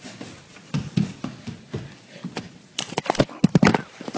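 Soft taps and scuffs as a toddler moves inside a cardboard box on a wooden floor, then a quick burst of sharp knocks and clatter about three seconds in.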